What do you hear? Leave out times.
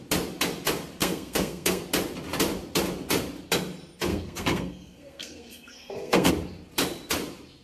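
Steel body panel of a Mitsubishi L300 van's rear wheel arch being hammered.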